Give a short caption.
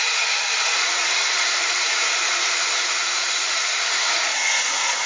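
Warco Super Mini Lathe running, its brushless motor giving a steady high whine while the tool takes a cut along an aluminium bar.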